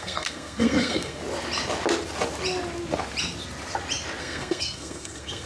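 Short high rising chirps repeating about every three-quarters of a second. Under them are scattered knocks and the rubbing of a cloth and a marker on a whiteboard.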